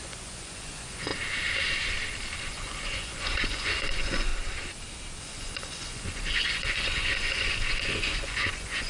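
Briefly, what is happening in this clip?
Skis scraping and hissing over packed, chopped-up piste snow through a run of turns, with scattered clicks.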